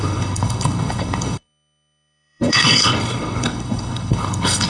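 Fork clicking and scraping on a ceramic plate as a poached egg on toast is cut. The sound drops out completely for about a second, then comes back with a sharper clatter and fainter ticks of cutlery on the plate.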